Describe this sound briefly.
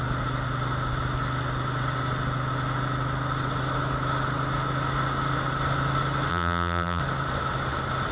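Motorcycle engine running steadily while riding, a low hum with a thin constant high whine over it.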